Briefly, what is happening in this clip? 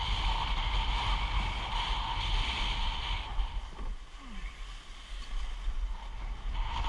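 Wind buffeting an action camera and water rushing past a windsurf board as it planes through choppy sea, a loud steady rushing noise.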